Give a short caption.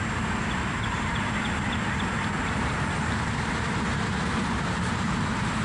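Outdoor background with the siren silent: a low steady rumble like distant traffic, a thin steady high-pitched whine, and a few faint chirps.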